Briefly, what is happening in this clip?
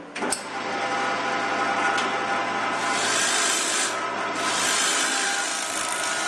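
A turning tool cutting a wood bowl blank spinning on a lathe: a loud hiss of wood being shaved, in uneven passes, over the lathe motor's steady hum.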